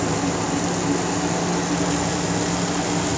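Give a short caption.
Steady hum and hiss of a running fan motor.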